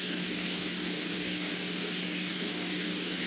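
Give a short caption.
Steady low hum made of two constant tones, with a faint hiss over it, unchanging throughout; a few faint clicks now and then. No speech: room tone of a quiet hall.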